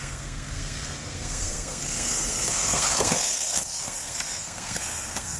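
A vehicle moving off and driving: a steady rushing noise that swells and peaks about two to three and a half seconds in, then eases, with a few faint clicks near the end.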